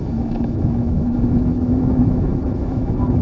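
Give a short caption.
Wind and tyre noise on the microphone of a camera riding fast down an asphalt road, with a steady low hum that slowly rises in pitch as speed builds.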